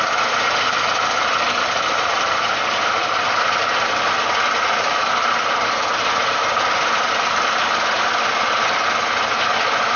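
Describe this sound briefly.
Hydraulic vibratory hammer clamped to the top of a 1650 mm steel casing, running steadily as it drives the casing into the ground.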